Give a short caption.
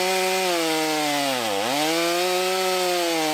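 Stihl MS 250 two-stroke chainsaw with an over-tightened chain cutting firewood near full throttle. The engine note drops sharply and climbs back many times, and holds high and steady for stretches between. The owner hears this as the saw lugging against the tight chain.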